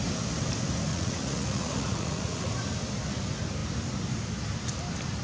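Wind buffeting the camera microphone: a steady, fluctuating low rumble with a hiss above it, and a faint click about five seconds in.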